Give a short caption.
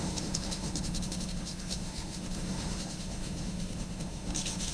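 Cotton swab rubbing and scratching lightly over a drawing on paper, blending the colour in short strokes, over a steady low electrical hum.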